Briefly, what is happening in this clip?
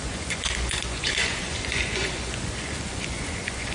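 Cat crunching dry kibble.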